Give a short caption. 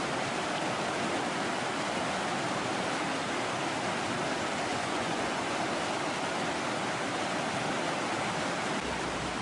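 Mountain river rushing over rapids: a loud, steady rush of water that does not let up.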